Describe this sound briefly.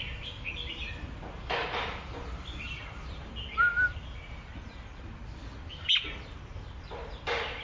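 Red-whiskered bulbul singing.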